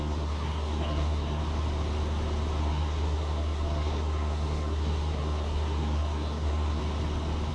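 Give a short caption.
Cessna 172's engine and propeller drone in level flight, a steady low hum with even overtones that does not change.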